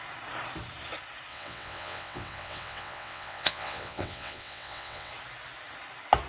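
A metal spoon stirring shredded cabbage in a steel pan, with soft scraping and one sharp clink about halfway through. Near the end come a quick run of sharp metal clinks, several in under a second, as the spoon strikes the pan.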